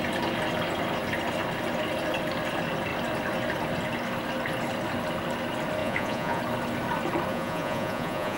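Medisana nebulizer humidifier running: steady bubbling and trickling of water in its nebulizer chamber, with a faint steady hum underneath.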